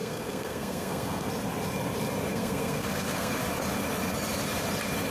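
Poppy seeds being ground into a paste, a steady grinding noise.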